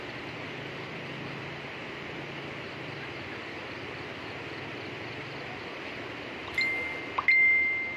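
Steady rushing of muddy floodwater. Near the end a high ringing chime sounds twice, the second louder and longer; it is the loudest thing.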